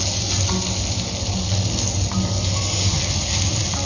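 Oil sizzling steadily around coated surmai (kingfish) steaks shallow-frying in a pan over a medium flame, while the pieces are turned over with tongs.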